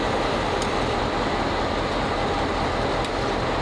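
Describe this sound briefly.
Diesel-electric locomotives DC 4818 and DBR 1254 with a support carriage passing slowly close by.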